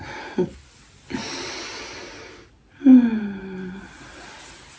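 A woman's wordless voice sounds. There is a short falling 'mm', then a long breath out, then a louder drawn-out sigh that falls in pitch, the loudest sound here.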